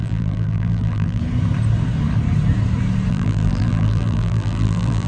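Air-cooled VW-based off-road buggy engine running steadily, a low, even engine note without revving.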